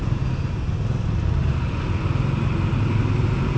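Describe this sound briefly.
City road traffic heard from a moving scooter.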